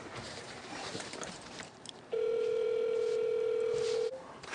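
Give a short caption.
Apartment building entry intercom call box calling a resident: a few faint clicks.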